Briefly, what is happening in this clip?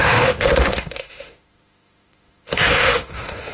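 Cardboard box scraping and rustling in irregular bursts.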